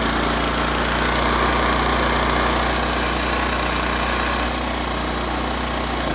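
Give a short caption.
Small secondhand petrol generator engine starting and settling into a steady run, its carburettor now fitted the right way round.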